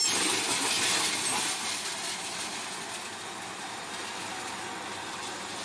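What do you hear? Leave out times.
CC206 diesel-electric locomotive running past and away.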